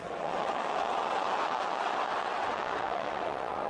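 Football stadium crowd noise: the steady hum of a large crowd in the stands, which cuts in suddenly at the start.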